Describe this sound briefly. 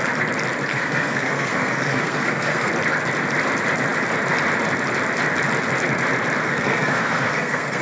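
Steady rain falling: a constant, even hiss of raindrops that holds the same level throughout.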